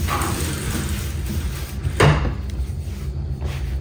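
A single sharp clunk in a kitchen about two seconds in, over a low steady hum.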